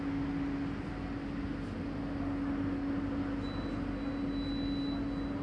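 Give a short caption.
Steady electrical and ventilation hum inside a standing LRT Jabodebek train car, with one low held tone over a constant rush of noise.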